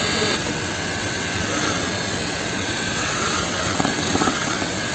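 Electric pet hair clipper humming steadily while a cat's fur is shaved. Its higher whine drops away about half a second in, and there are a few soft knocks about four seconds in.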